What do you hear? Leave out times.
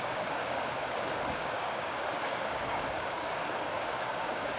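River water rushing and rippling steadily.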